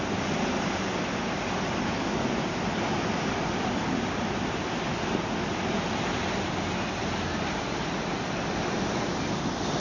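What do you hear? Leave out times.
River in flood, running high and fast, rushing steadily.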